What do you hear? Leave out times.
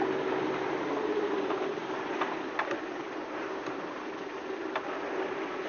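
Land Rover engine running steadily as it climbs, a slowly wavering hum, with scattered sharp knocks and rattles.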